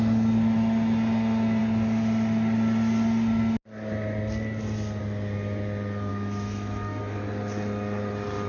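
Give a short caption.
Gas leaf blower running steadily at a constant high engine speed, blowing leaves out from under the sawmill.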